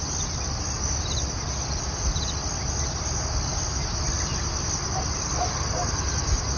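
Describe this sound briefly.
Crickets chirping at dawn in a steady, faint, high chorus.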